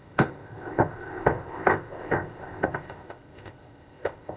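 Light knocks and clicks as an aluminum tube is fitted into a wooden jig block and a bench vise is worked, about eight sharp taps roughly half a second apart.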